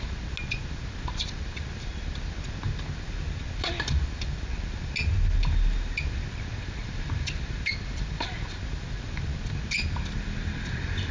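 Scattered sharp ticks and short high squeaks on an outdoor hard tennis court, the loudest tick about half a second in: tennis ball strikes and bounces, with shoe squeaks, over a low rumble of background noise.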